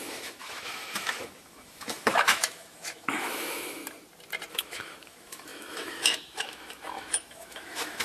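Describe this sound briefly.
Small metal clinks and rubbing of drum brake hardware being fitted by hand: steel shoe retaining pins, springs and clips knocking against the brake shoes and backing plate.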